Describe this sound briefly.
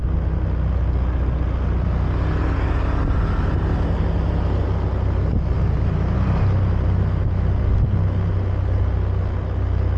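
Honda Beat scooter's single-cylinder engine running at a steady riding speed, a continuous low hum under a rush of wind and road noise on a body-worn camera's microphone, with a few brief swells of noise.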